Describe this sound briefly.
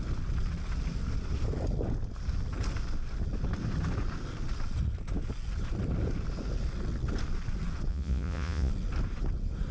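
Wind rushing over a helmet-mounted action camera's microphone during a mountain-bike descent, with a steady low rumble and occasional knocks from the bike over rough ground.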